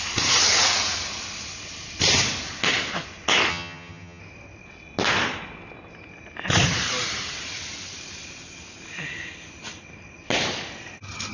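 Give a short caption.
Diwali firecracker rockets going off one after another.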